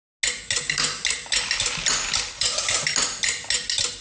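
Utensils and dishes clinking: a quick, irregular run of sharp clinks with a bright ringing, starting about half a second in after silence.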